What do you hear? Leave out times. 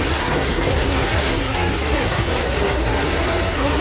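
Loaded covered hopper cars of a sand train rolling past.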